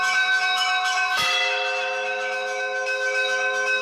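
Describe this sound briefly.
Orthodox monastery church bells ringing a peal.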